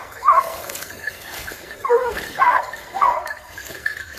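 Boar-hunting hounds baying in short calls, about five barks, while on the chase after wild boar that have just broken cover.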